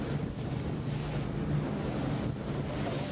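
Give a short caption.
Fishing boat under way: the engine hums steadily while wind buffets the microphone and water rushes past the hull.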